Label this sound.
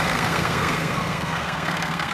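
diesel engine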